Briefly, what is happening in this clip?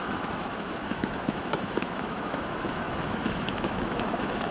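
Steady outdoor background hiss with a few sharp clicks.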